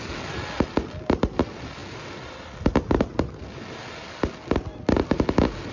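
Aerial fireworks display: shells bursting in quick volleys of sharp bangs, several bangs a second within each volley, with the densest run of bangs near the end.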